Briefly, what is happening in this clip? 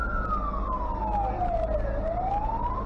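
Fire engine's siren heard from inside the cab of a Tatra 148 fire truck.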